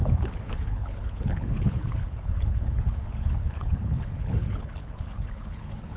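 Water splashing and lapping around a kayak, with many small scattered splashes, over a steady low rumble of wind on the microphone.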